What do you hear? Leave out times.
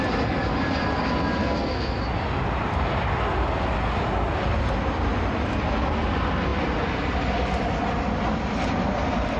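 Jet airliner engines at close range: a steady rumble with a high engine whine that glides slowly down in pitch as each aircraft passes.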